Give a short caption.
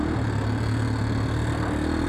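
Quad bike (ATV) engine running steadily.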